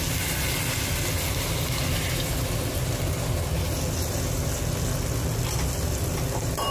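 Chicken and tomato-onion masala sizzling steadily in a pot over a gas flame as the ground paste and water go in. Two short sharp knocks come in the second half.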